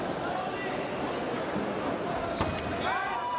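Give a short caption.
Fencing shoes squeaking on the piste in short, high chirps as the fencers step and lunge.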